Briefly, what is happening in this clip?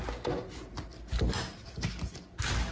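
Small zip-lock plastic packets of soft modelling clay crinkling and rustling as they are picked up and packed side by side into a cardboard box, in irregular bursts.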